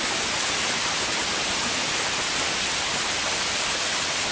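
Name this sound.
noise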